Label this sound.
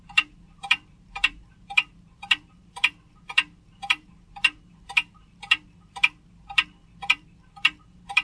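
clock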